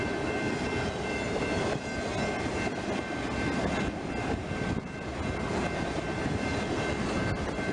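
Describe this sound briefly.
Intermodal freight train of trailer-on-flatcar cars rolling steadily past at close range: a continuous rumble and clatter of wheels on the rails. A few steady high-pitched tones sound above it throughout.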